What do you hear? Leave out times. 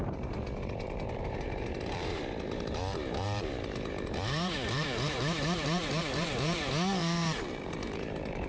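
Muffler-modified Stihl top-handle chainsaw revving: a quick string of throttle blips, one more short rev.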